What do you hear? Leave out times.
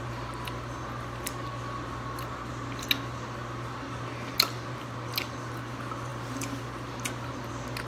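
A person chewing a soft, taffy-like Sweet Tart Chews candy with the mouth closed: scattered wet mouth clicks and squishes over a steady low background hum.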